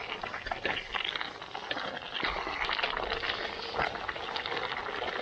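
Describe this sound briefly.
Thick chilli sauce bubbling at a simmer in a Trangia pot over the meths burner, with light clicks and taps as ingredients drop into the pot.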